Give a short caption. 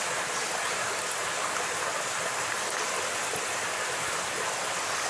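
Steady rushing of flowing stream water, with a few faint soft wet clicks as hands work thick spice paste into raw chicken legs in a clay bowl.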